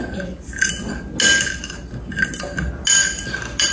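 A metal fork clinking against a ceramic bowl as eggs are beaten: several sharp, ringing clinks spaced out about a second apart.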